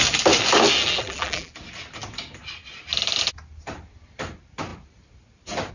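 Rustling and light knocks as a steel fish tape and electrical cable are handled, then a short rapid rattle about three seconds in and a few scattered light clicks.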